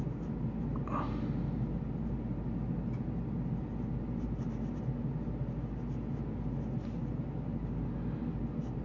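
Pencil drawing on paper: light, scattered sketching strokes scratching across the page over a steady low room hum.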